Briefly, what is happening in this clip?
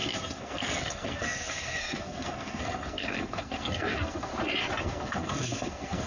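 A group of pigs grunting and squealing together in a pen, with several short, sharp squeals rising above the steady grunting.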